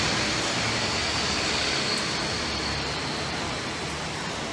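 Steady background rumble and hiss with no distinct event, the kind of ambient noise of a busy roadside or market place.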